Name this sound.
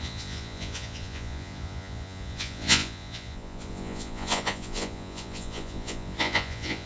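plastic model parts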